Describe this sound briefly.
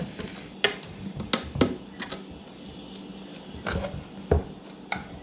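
A screwdriver prying at the lid of a metal gallon paint can: irregular metallic clicks, taps and short scrapes as the tool works around the rim and the lid is worked loose and lifted.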